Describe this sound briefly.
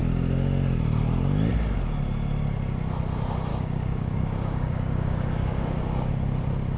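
Yamaha Tracer 9 GT's three-cylinder engine at low town speed.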